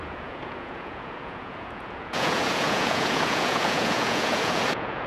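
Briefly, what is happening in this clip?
Steady rushing of a rocky mountain stream.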